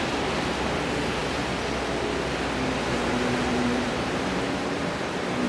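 A steady, even rushing hiss that runs unchanged with no breaks: a constant background noise bed.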